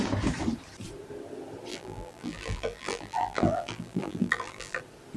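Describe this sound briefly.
Kittens scampering and playing with toys.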